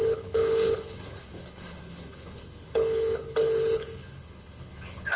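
Telephone ringback tone heard over a speakerphone: two double rings, each a pair of short buzzing tones, the caller waiting for the other end to pick up. A voice comes in near the end as the call is answered.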